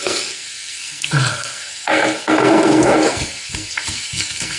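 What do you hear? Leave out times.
Sliced onion scraped from a glass bowl with a silicone spatula into hot oil in a frying pan, sizzling.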